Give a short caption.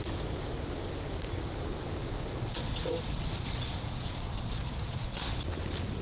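Rustling and sharp snaps of fern fronds being broken off and handled, a few separate cracks over a steady outdoor background.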